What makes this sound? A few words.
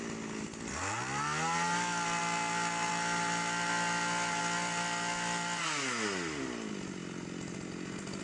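brush cutter engine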